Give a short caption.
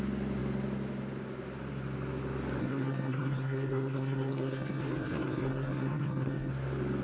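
Engines of the Japan Coast Guard survey boat HS26 Hayashio running at cruising speed.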